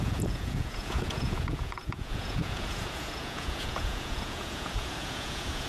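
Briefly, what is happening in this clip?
Wind buffeting the microphone in gusts, with grass and leaves rustling.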